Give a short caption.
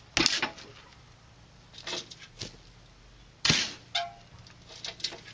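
Clay gravel being shoveled from a cart onto bare soil.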